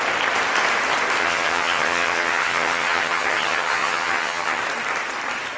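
Audience applauding, a dense even clapping that slowly fades toward the end.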